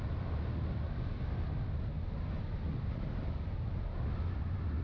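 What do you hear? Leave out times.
Motor launch engines running steadily while underway, a constant low drone, with wind buffeting the microphone and water rushing past the hull.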